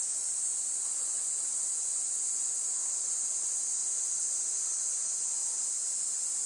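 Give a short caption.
Steady high-pitched chorus of insects droning without a break.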